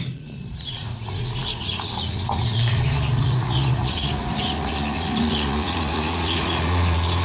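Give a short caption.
Pickup truck engine running.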